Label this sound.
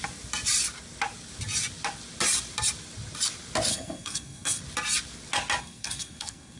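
spatula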